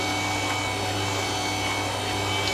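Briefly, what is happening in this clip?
Electric kitchen stand mixer running at a steady speed, its beater whipping buttercream.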